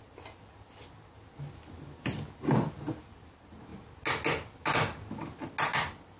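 Hard plastic Little Tikes toy kitchen being handled: a knock about two seconds in as the toy oven door is pushed shut, then a run of sharp clicks as a knob on the side of the toy stove is turned.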